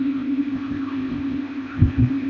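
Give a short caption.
A steady low hum, one held tone.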